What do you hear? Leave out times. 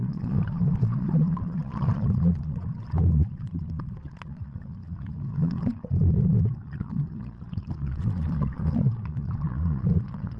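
Underwater water ambience.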